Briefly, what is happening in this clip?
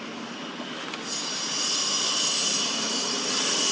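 Forest insect chorus, cicadas and the like.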